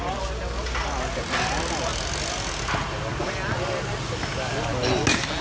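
Spectators chattering and calling around an outdoor volleyball court, then a single sharp smack of a hand striking a volleyball about five seconds in, typical of a serve.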